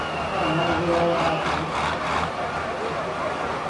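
MAN V10 engine of a pulling truck running steadily, with a voice talking over it during the first couple of seconds.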